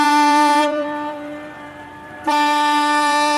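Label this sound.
ship horn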